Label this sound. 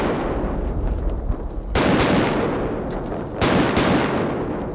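gunfire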